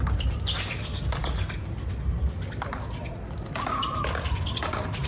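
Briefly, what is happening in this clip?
Speedball rally: racquets hitting the tethered ball in a quick, irregular series of sharp hits.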